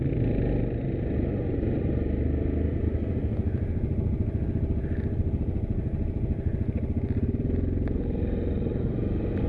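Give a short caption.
A 2019 Yamaha Grizzly 700 ATV's single-cylinder engine running steadily as the ATV is ridden along a rough trail.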